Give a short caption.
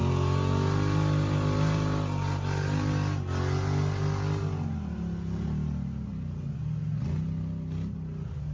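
Can-Am Maverick Sport side-by-side's engine revving up and down in repeated surges while driving through mud.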